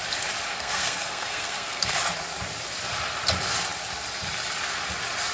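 Bean thread noodle stir-fry sizzling in a hot steel wok over high heat while it is tossed with a spatula and chopsticks. The utensils clack and scrape against the pan a few times.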